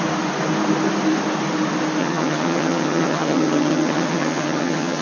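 Steady low hiss of room noise with faint gulps as a glass of beer is downed in one go.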